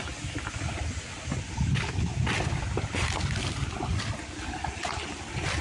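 Footsteps over stones and dry fallen leaves in a shallow rocky streambed, with a string of sharp leaf crackles from the middle on, over a steady hiss of trickling water.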